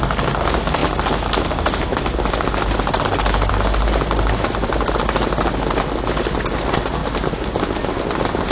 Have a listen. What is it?
ambience, railway station, city, Voronezh
Suitcases are moving (rolling) down the platform
Voronezh main rail-way terminal